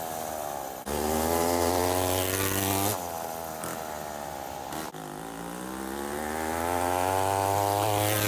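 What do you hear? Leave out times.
Homelite 42cc two-stroke chainsaw engine driving a homemade stand-up scooter, revving up and easing off over and over.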